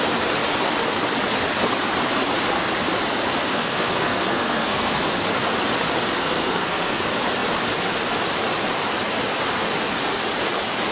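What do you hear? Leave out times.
Stream rushing over rocks and small waterfalls, a steady splashing rush of water.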